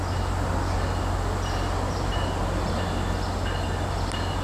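Steady low rumble of a distant approaching train, with faint short high chirps recurring every half second or so and a single sharp click near the end.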